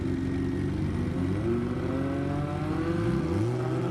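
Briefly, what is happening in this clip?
Two Pro Street drag motorcycle engines, one a Suzuki Hayabusa, idling together at the starting line.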